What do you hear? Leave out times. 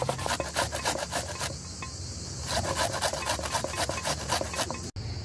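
Onion being grated on a metal box grater: rapid, rasping strokes in two runs with a brief pause between them.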